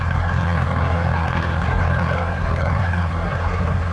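Tractor engine running steadily at an even, unchanging pitch.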